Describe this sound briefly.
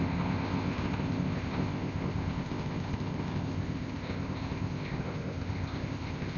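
Desert-racing trophy truck's engine idling steadily at close range as the truck creeps past.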